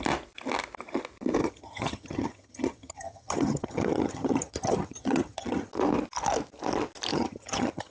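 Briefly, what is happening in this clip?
Close-miked chewing and crunching of chalk eaten as a thick paste by the spoonful.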